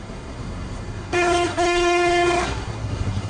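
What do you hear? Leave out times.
A vehicle horn sounds in blasts.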